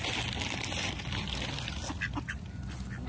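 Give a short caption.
A flock of ducks quacking and jostling while feeding on scattered bird seed.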